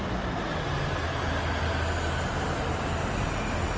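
Steady low rumble of city street traffic, with the drone of motor vehicles' engines.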